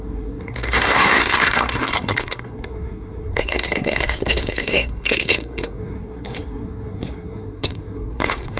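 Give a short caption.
Small corked glass vials clinking and rattling against each other as they are dropped and handled in a bowl.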